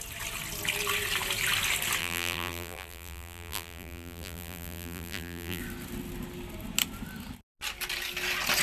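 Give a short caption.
Water pouring into a metal wok of fried rice, lentils and vegetables for khichuri, in several stretches that each start abruptly and fade.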